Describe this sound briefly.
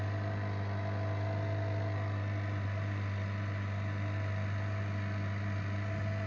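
Veterok-12 two-stroke outboard motor running at a steady speed, pushing a loaded inflatable boat upstream; a constant drone with no change in revs.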